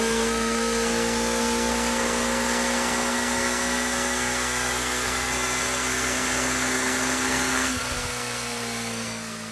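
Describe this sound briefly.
Suzuki Hayabusa inline-four accelerating hard through the gears.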